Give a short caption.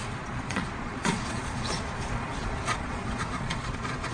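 Scattered faint clicks and taps of gloved hands unscrewing mounting bolts and lifting a battery box cover off a metal plate.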